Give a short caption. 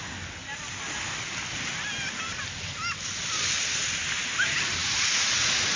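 Gentle surf washing on a sandy shore, with wind rumbling on the microphone.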